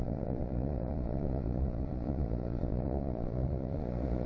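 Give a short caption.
Motorcycle riding at speed along a road.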